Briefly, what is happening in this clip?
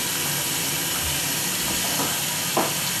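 Tap water running steadily into a bathroom sink.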